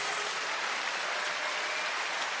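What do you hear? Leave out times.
Large audience applauding steadily, the clapping of many hands blending into an even sound.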